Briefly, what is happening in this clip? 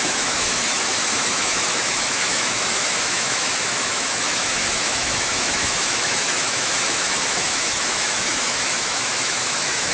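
Hailstorm.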